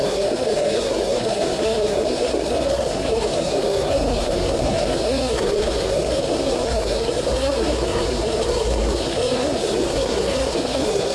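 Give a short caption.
Batter-coated pork pieces deep-frying in a wok of hot oil, a steady sizzle over the constant roar of a gas wok burner.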